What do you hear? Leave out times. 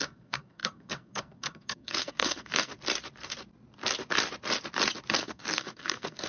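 Slime being squeezed and pressed by hand, a dense run of crisp clicks and pops as air pockets in it burst.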